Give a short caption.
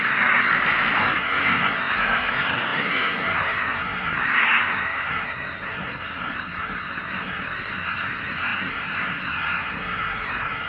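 Traffic and road noise from a moving vehicle in heavy traffic.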